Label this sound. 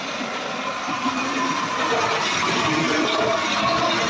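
model train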